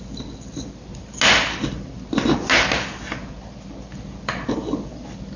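Soldering work on a small circuit board: three short scraping handling noises, about one and a half, two and a half and four and a half seconds in, against near silence.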